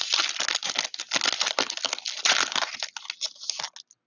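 Metallic foil wrapper of a Panini Prizm basketball card pack being torn open and crinkled by hand, a dense crackling that cuts off suddenly near the end.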